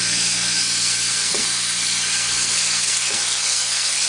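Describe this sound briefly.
Seasoned pompano fillets sizzling in hot oil in a cast-iron skillet as they are laid into the pan: a steady, even hiss with a low hum underneath and a couple of faint ticks as pieces go in.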